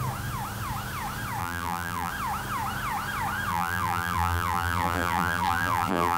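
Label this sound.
siren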